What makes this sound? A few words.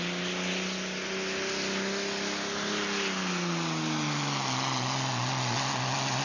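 diesel truck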